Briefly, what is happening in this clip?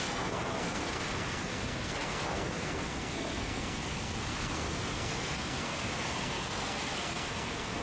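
Thunderstorm: a steady, loud rush of heavy rain and wind, broken by several sharp cracks of thunder.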